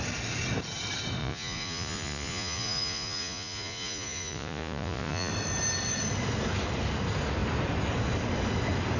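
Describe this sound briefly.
Double-stack intermodal well cars of a freight train rolling past, the wheels rumbling on the rails, with repeated bouts of high-pitched wheel squeal.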